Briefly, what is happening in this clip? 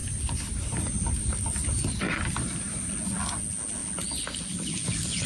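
Cats eating, with irregular crisp crunching clicks from their chewing over a low steady background hiss.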